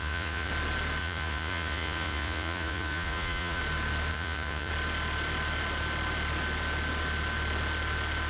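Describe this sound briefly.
Align T-Rex 450 SE electric RC helicopter spooling up.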